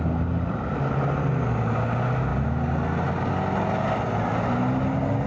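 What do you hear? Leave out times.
Off-road racing 4x4 engines revving hard, the engine note rising and falling again and again under load.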